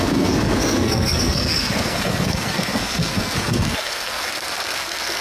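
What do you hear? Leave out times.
Steady rushing water noise.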